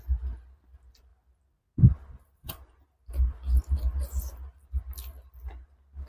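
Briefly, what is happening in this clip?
Close-miked ASMR eating sounds of chicken curry and rice eaten by hand.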